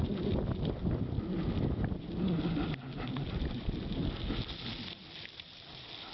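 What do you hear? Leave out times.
Wind buffeting the microphone, with the rattle of a mountain bike riding over a rough trail.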